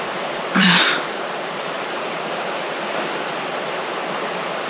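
Steady, soft rushing noise, with one brief low vocal sound about a second in.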